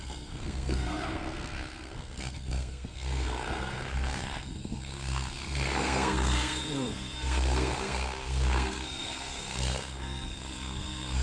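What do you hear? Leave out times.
Align T-Rex 700 DFC electric RC helicopter flying aerobatics: rotor blades whooshing over the steady whine of the motor and gears.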